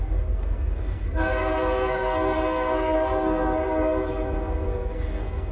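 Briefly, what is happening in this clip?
Freight train's locomotive horn sounding a series of blasts.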